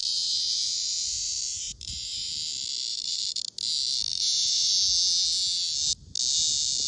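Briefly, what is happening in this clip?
A male black cicada (Cryptotympana atrata) buzzing loudly in a hand while clasped to a female.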